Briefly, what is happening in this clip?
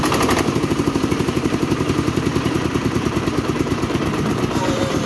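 Dongfeng S1135M single-cylinder diesel engine running steadily with an even, rapid firing knock. The owner is asking whether it makes a strange noise.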